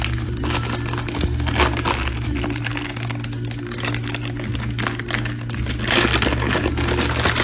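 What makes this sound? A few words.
plastic bag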